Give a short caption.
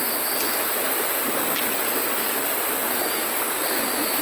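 Steady rush of flowing river water, with a constant high-pitched insect drone and a fainter insect trill that comes and goes above it.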